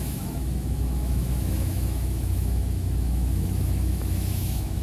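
A motor engine running steadily at an even pitch, with a steady high hiss over its low hum.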